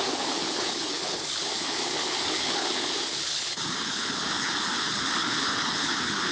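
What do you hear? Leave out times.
A diesel engine idling with a steady hum, with voices.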